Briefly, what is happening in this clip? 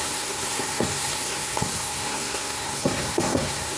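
Meat, chickpeas, lentils, celery and tomato paste sizzling steadily in ghee in a pot on the stove, with a few light spoon taps as they are stirred.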